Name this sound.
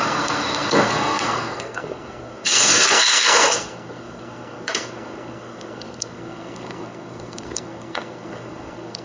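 milling machine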